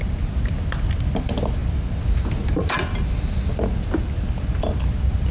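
Scattered clicks and taps of small hand tools being handled and set down on a silicone work mat during drone wiring work, the loudest about two and a half seconds in, over a steady low hum.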